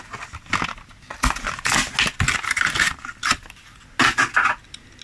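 Hot Wheels blister card being opened: the plastic blister crackles and the cardboard tears in an irregular run of sharp rips and crackles. The loudest comes about one and a half seconds in and a last burst comes near the end.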